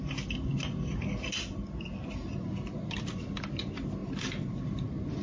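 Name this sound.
plastic bricks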